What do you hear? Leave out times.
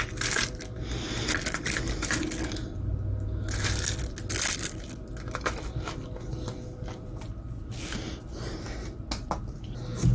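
Small boxed knives handled inside a cardboard shipping box: scattered light clicks and knocks as the boxes tap against each other, with brief rustling of packing peanuts and cardboard.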